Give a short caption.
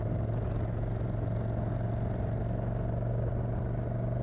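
Suzuki Intruder 1400's air-cooled V-twin engine running at a steady cruise while riding.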